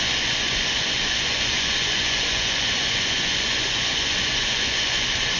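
Swollen mountain river rushing steadily in spate: an even, unbroken hiss of fast white water.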